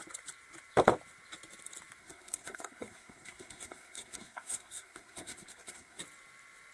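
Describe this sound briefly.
Light, scattered taps and clicks of pine timber blocks being handled and worked.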